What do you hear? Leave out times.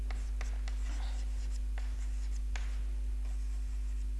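Chalk writing on a chalkboard: short taps and scratchy strokes as letters are written and underlined, over a steady low electrical hum.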